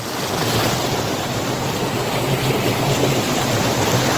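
River water rushing and splashing over rocks close to the microphone, a loud, steady rush.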